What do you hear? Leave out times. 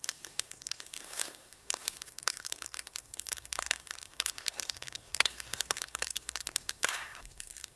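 Wood fire crackling and popping in quick irregular snaps, with a few sharper, louder pops.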